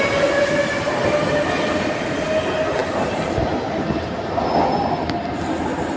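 Singapore MRT train running on the line, a pitched electric traction-motor whine over wheel-and-rail rumble; the whine rises slightly and fades in the second half. A single sharp click comes about five seconds in.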